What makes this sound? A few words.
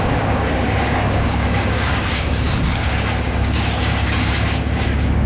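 engine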